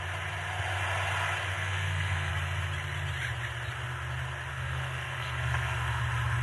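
Steady low hum and hiss from an outdoor nest camera's microphone, with a couple of faint short high sounds about halfway through and near the end.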